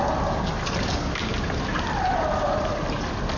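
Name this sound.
bird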